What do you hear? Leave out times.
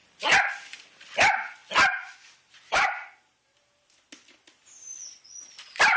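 Yorkshire terrier puppy barking at kittens in play.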